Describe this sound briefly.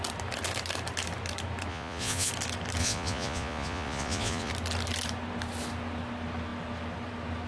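Clear plastic bag holding a bead bracelet being handled.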